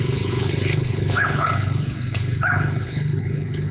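A steady low motor hum, with four short animal calls over it.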